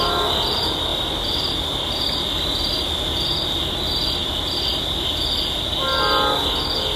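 Crickets chirping steadily in a pulsing rhythm. A distant locomotive horn sounds faintly at the start and again about six seconds in, from an approaching train. Right at the end a grade-crossing bell starts clanging.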